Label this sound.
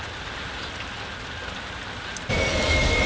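rain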